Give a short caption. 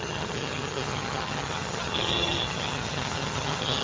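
Traffic on a wet road: a bus and motorcycles give a steady engine rumble and tyre hiss.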